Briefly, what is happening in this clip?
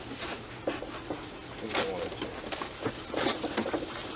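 Cardboard box being cut open with a knife and its flaps pulled and folded back.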